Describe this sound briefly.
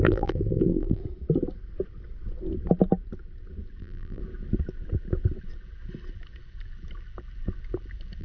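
Water sloshing and gurgling with a low rumble, broken by many short knocks and bumps.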